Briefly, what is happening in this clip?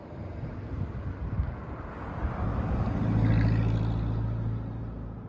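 1933 Auburn 8-101A Boattail Speedster's straight-eight engine as the car drives past.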